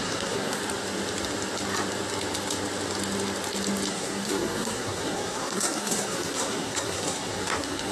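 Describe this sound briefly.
Oil sizzling and crackling faintly under banana leaves in a frying pan on a low flame, over a steady low hum, with a few sharp clicks.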